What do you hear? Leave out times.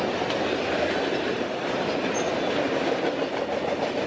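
Freight train of tank cars, autoracks and boxcars rolling past close by: a loud, steady rush of steel wheels on rail with repeated clicks as the wheels cross the rail joints.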